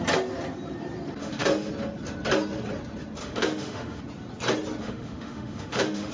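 Hand-lever sheet-metal shear cutting a rusty steel plate. Each stroke of the long lever gives a sharp metallic clank with a short ring, about once a second, six times.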